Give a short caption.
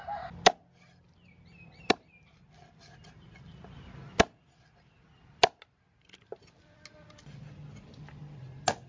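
Cleaver chopping through raw chicken onto a thick wooden chopping block.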